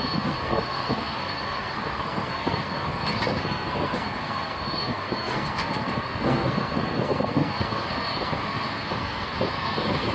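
A ShinMaywa US-2 flying boat's four turboprop engines run at high power as it speeds across the water. The steady engine noise carries a thin, constant high whine.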